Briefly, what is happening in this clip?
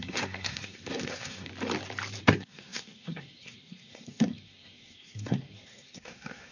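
Hands pressing, poking and stretching slime.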